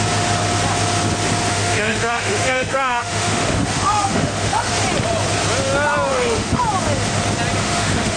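Motorboat engine running at a steady pitch, with heavy wind on the microphone. Voices yell over it twice, about two seconds in and again around six seconds.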